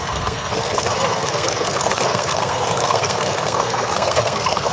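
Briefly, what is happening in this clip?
Water running and trickling steadily.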